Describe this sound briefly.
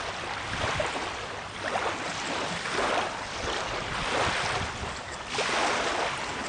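Small lake waves lapping at the shore.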